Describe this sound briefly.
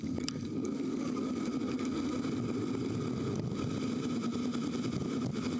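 A few knocks of a handlebar-mounted camera being handled.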